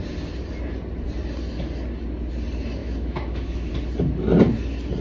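A hairbrush drawn gently through coily 4C hair, a faint steady rubbing of bristles through the hair. A brief louder sound comes about four and a half seconds in.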